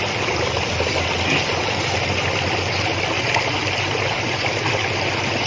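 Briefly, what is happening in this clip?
Water running over rocks: a steady, even rushing.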